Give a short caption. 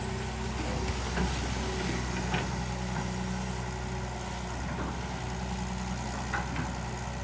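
Diesel engine of a pontoon-mounted Kobelco excavator running steadily, with a few short knocks now and then.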